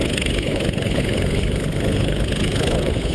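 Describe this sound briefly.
Go-kart engine running hard at racing speed, loud and continuous.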